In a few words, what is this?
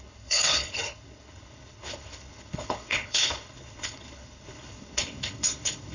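cutlery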